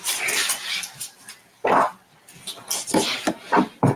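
A soft rustling hiss, then a sharp knock about two seconds in and a few more knocks and thumps near the end.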